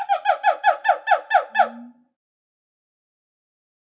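Monkey screeching: a held high call breaks into a quick run of about ten sharp screeches, each falling in pitch, about five a second, ending with a short low note about two seconds in.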